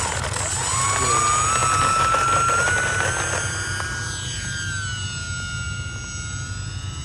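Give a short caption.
E-flite UMX Turbo Timber RC plane's electric motor and propeller whining at takeoff power.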